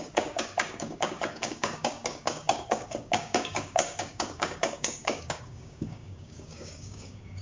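A spatula beating thick madeleine batter in a glass bowl by hand: rapid, even slaps and taps against the glass, about five a second, that stop about five and a half seconds in.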